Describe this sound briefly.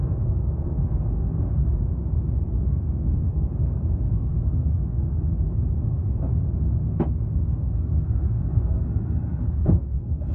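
Jet airliner cabin noise during takeoff: the steady, loud rumble of the engines at takeoff power as the plane leaves the runway and climbs.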